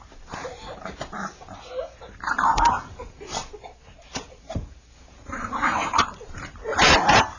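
Small dog, a pug, barking and yipping in short bursts, with a cluster of loud barks near the end.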